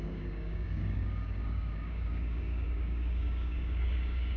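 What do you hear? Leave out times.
Motorcycle engine running on the move, under heavy wind rumble on the microphone.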